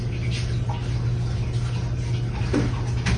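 A steady low hum with a few faint light clicks and knocks of kitchen items being moved about.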